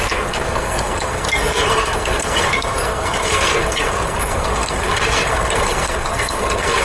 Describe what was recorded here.
Art sonor. Sound art. Arte Sonoro.